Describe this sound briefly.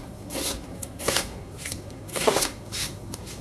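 Chef's knife chopping diced onion on a wooden cutting board.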